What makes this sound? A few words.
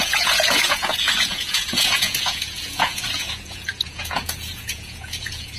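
water splashing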